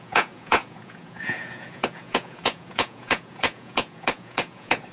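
A can of Grizzly Mint moist snuff being packed with quick snapping wrist strokes, each giving a sharp tap, about three a second. A few loud taps start it off, then after a short break a steadier run of about ten softer taps follows.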